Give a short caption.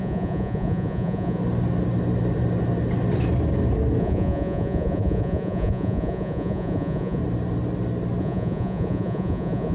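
Cabin of a small electric commuter train slowing into a station and standing.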